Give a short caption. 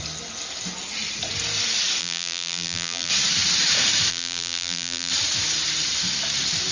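Beef fillet searing in a hot frying pan in olive oil and butter.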